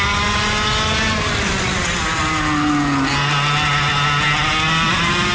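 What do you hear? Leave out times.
Racing kart engines running hard, more than one at once.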